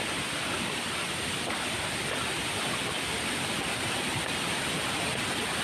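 Steady rushing of river water, with irregular footsteps of sandals crunching on dry leaves and twigs along a steep dirt trail.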